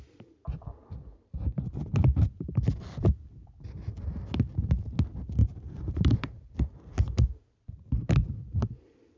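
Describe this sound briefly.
Clear plastic film crinkled and squeezed by hand close to the microphone: sharp crackles over heavy low rumbling handling noise.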